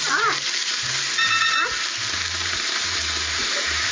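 Flour-and-water slurry poured onto a hot oiled electric hotplate sizzling loudly and steadily as it boils off into steam; this is the slurry that forms crispy gyoza 'wings'. A brief high-pitched note sounds about one and a half seconds in.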